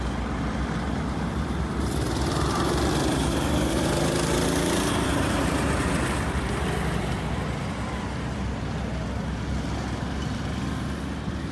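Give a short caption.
Go-kart engines buzzing as karts lap the track.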